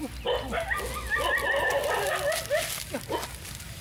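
Dry palm fronds rustling as they are pulled apart by hand, under many short, repeated yapping animal calls, with a quick run of higher calls about half a second in.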